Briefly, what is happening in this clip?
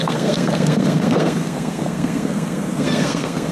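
A hooked crucian carp splashing at the surface and being lifted into an inflatable boat.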